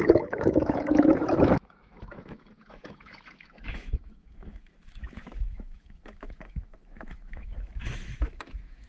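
Muffled underwater bubbling that cuts off abruptly about one and a half seconds in. It gives way to quieter water lapping and splashing around a plastic kayak at the surface, with scattered small splashes and low bumps.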